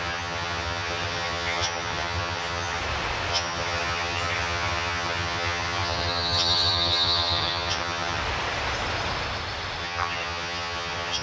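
Steady, even rushing noise of outdoor ambience, with a few faint clicks and a brief high buzz lasting about two seconds near the middle.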